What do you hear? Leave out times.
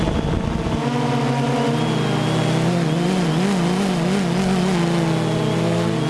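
DJI Phantom 2 quadcopter's electric motors and propellers buzzing, heard from the drone's own camera. The pitch wavers and shifts up and down several times as the motors change speed, with wind rushing over the microphone.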